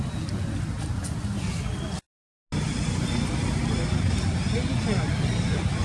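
Steady outdoor background noise with a low rumble and faint distant voices; the sound drops out completely for about half a second a little after two seconds in.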